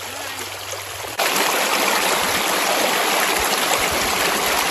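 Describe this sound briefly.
Shallow river water running and splashing over rocks in a small riffle.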